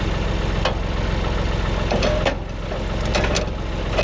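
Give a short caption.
Farm tractor's diesel engine running at a steady speed.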